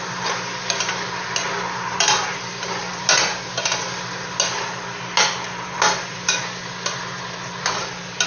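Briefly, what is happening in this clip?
Chopped chicken gizzards and hearts being stirred in a stainless steel stockpot over a low sizzle, the spoon clicking and scraping against the pot at irregular moments.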